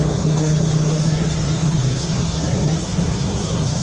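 An engine running steadily, a low hum that holds at an even level throughout.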